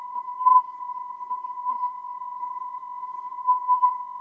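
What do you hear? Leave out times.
Steady 1000 Hz test tone from a test record's right-channel band, played on a Dual CS 503-1 turntable through a loudspeaker.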